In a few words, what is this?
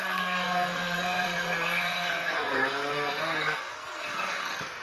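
power tools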